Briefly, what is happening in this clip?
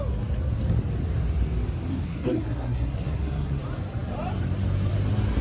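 Street traffic.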